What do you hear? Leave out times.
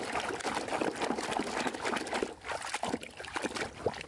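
Muddy, soapy water sloshing and splashing in a plastic basin as a hand scrubs a plastic toy gorilla under the surface: an uneven stream of small splashes and wet squelches.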